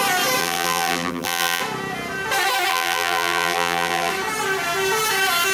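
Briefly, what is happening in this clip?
Coach bus 'telolet' horn, a multi-tone air horn playing a quick tune of stepped notes over and over.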